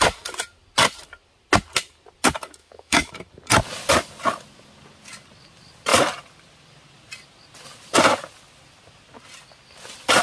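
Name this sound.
hoe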